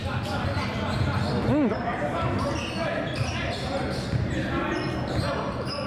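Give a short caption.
Basketball being dribbled on a gym's hardwood floor during a game, with indistinct voices of players and spectators echoing in the large hall.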